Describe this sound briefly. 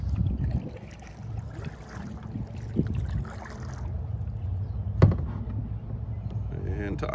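A kayak being paddled on calm lake water: uneven paddle strokes and water moving along the hull, with some wind on the microphone.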